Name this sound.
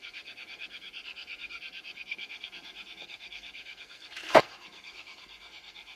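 model train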